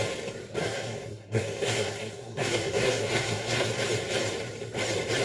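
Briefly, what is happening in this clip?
Hanabishi Super Blender motor running at speed, whirring through kiwi, water, calamansi and sugar to crush the fruit into juice.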